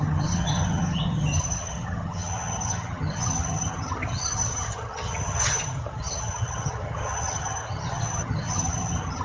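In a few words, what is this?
insects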